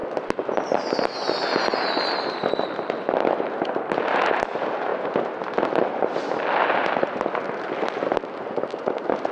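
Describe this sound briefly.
Fireworks and firecrackers going off in a dense, continuous run of bangs and crackling.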